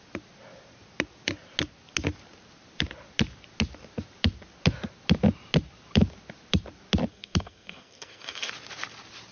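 A tent peg hammered into forest-floor soil with a hand-held rock: about twenty sharp knocks, a few spaced taps at first, then a steady run of about two strikes a second that stops about seven seconds in. Faint rustling of hands in the needle litter follows.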